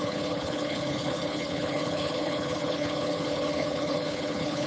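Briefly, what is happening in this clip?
A motor running steadily.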